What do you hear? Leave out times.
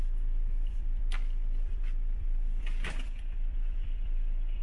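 Scania R490's straight-six diesel idling steadily, heard from inside the cab.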